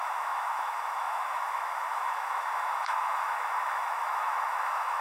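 A steady background hiss, with one sharp crack about two and a half seconds in: a cricket bat striking the ball.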